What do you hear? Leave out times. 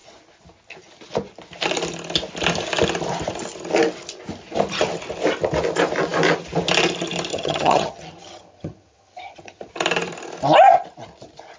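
A spring door stop twanging and rattling in several bursts, with quiet gaps between, as a chocolate working cocker spaniel puppy paws and bites at it, along with a few short sounds from the puppy herself.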